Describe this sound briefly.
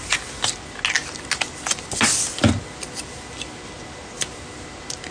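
Hands handling a narrow paper strip on a craft mat.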